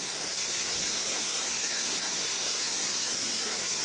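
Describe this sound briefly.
Waterfall spilling down a rock face: a steady, even rush of falling water.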